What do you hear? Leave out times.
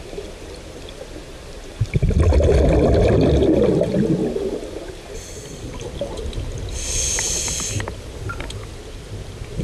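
Scuba diver breathing through a regulator underwater: a short, high hiss on each inhale.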